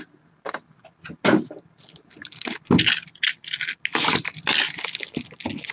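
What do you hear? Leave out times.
Trading cards and their packaging being handled: a few scattered taps and clicks.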